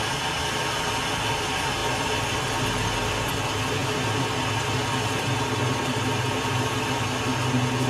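Metal lathe running steadily, a constant motor hum under even machine noise.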